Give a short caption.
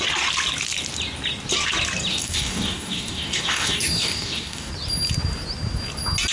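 Cow being hand-milked.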